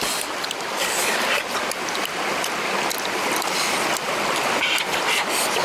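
Steady rush of flowing water, with many short sharp clicks and smacks from hands pulling apart grilled fish and mashing it into chili sauce in a stone mortar.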